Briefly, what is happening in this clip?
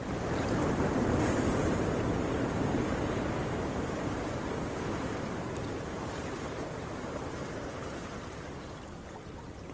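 Ocean surf.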